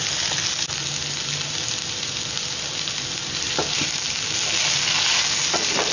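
Cubes of pressure-cooked potato sizzling steadily in oil in a nonstick frying pan over a low flame, stirred with a wooden spatula, with a few short spatula scrapes in the second half.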